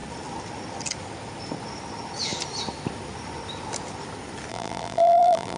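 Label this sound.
monkey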